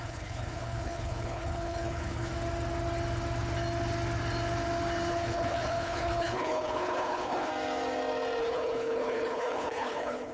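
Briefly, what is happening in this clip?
Model train wheels clicking rapidly over the track joints.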